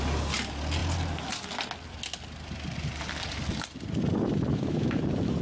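Scattered sharp clanks and knocks over a low engine hum, then from about four seconds in the Doosan Daewoo propane forklift's engine runs louder.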